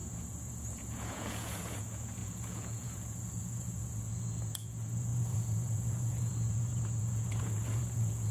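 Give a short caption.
Insects droning steadily in a high, even tone, over a low steady hum.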